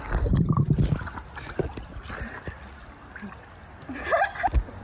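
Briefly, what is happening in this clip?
Pool water splashing and sloshing as a swimmer moves through it.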